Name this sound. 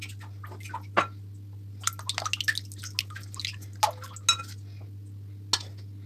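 stirring spatula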